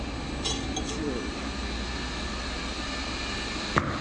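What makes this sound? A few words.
machinery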